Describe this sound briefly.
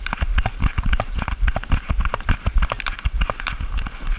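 Chocolate Labrador running over dry fallen leaves: rapid, uneven thumps of its footfalls with leaf rustling, heard from a camera strapped to the dog that jolts with each stride.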